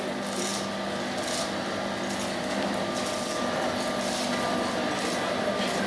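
Large open forge fire burning steadily under a steel plate being heated for flanging, with a steady machine hum beneath and a few light knocks.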